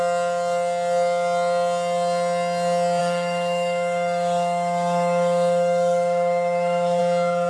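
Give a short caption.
ACA Howler outdoor warning siren sounding a steady, unwavering tone with many overtones. Its rotating horn makes the loudness swell and fade slowly.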